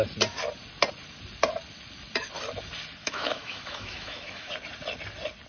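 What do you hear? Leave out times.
Metal spatula stirring and scraping a thick masala in a metal kadai.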